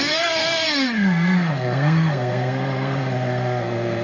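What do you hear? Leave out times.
FTX Zorro RC car's two-stroke nitro glow engine running on the bench and revved by hand at the throttle.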